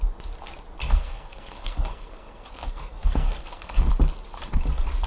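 Hand kneading and squeezing wet seaweed soaked in fish sauce with minced garlic in a stainless steel bowl: irregular wet squelching and squishing, with a spoon clicking against the bowl at the start.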